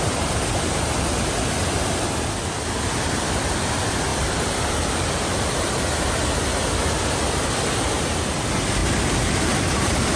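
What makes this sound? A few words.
waterfall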